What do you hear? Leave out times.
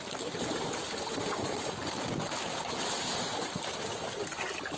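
Crocodiles shifting and scrabbling against one another on the ground.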